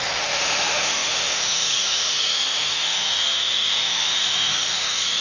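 Makita angle grinder running steadily while grinding a rounded corner onto a steel plate, a high whine over the grinding noise.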